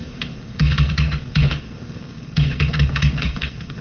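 Keys being typed on a computer keyboard in two short runs of clicks, the first about a second in and the second about a second later.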